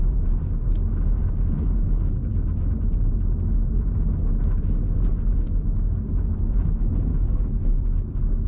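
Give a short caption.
Skoda Kamiq with its 1.0 TSI three-cylinder turbo petrol engine on the move: a steady low rumble of tyre and road noise mixed with the engine.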